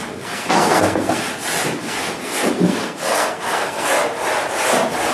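Rasping, scraping strokes in an even rhythm of about two and a half a second, loudest about half a second in.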